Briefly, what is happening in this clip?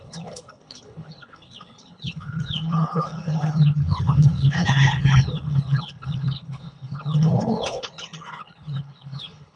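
Chickens clucking and a rooster crowing several times.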